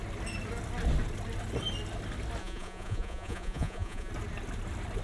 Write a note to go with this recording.
09.09.2008 9:15, vor marktöffnung, wagen (trockenfrüchte und nüsse) wird von arbeitern in position geschoben. wasser läuft in kanal. before market opening, workers move stand in right position (fruits & nuts). water flows in gully.